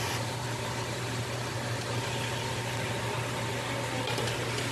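Steady hiss and hum of pork and vegetables cooking in a covered wok. About four seconds in, a few sharp clinks as the glass lid is lifted off the wok's rim.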